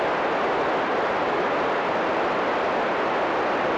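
Loud, steady hiss of a VHF radio receiver with no signal, the static of an open FM channel once the ISS downlink has faded out. It cuts off suddenly just after the end.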